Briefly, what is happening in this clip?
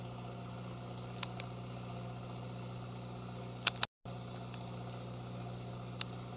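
A fishing boat's onboard engine running with a steady low hum.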